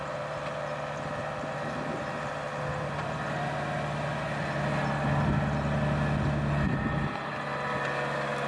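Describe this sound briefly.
Rice combine harvester running steadily, its engine giving a constant low hum over the rattle of the machinery.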